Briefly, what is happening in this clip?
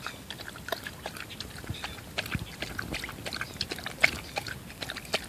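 Siberian husky puppy lapping water nonstop from a bowl, a rapid run of wet tongue laps and clicks, with a garden hose trickling into the bowl.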